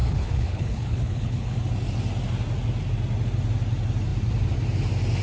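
V8 four-wheel drive's engine running with a steady low rumble, towing a boat trailer through soft beach sand with its wheels sunk deep.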